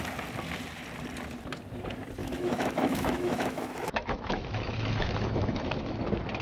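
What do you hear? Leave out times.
Downhill mountain bike ridden fast on a dry dirt trail: tyres skidding and crunching over loose dirt and rock, with many sharp clicks and knocks from the bike.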